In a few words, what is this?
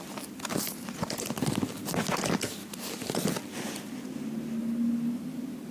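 plastic coin page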